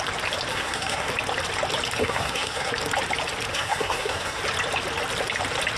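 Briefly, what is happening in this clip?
Small backyard pond fountain: water from a submersible pump's spray head falling back onto the pond surface in a steady trickle and splash, with many small droplet plinks.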